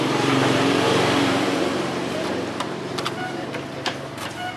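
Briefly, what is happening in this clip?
A motor vehicle passes.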